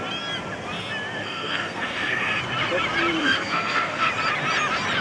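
A flock of gulls calling, many short overlapping cries that grow denser and louder about halfway through.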